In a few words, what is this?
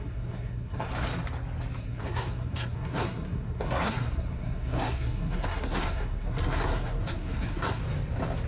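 mattress fabric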